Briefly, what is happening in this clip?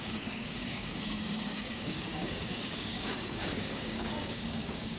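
Steam locomotive letting off steam: a steady hiss that holds at the same level.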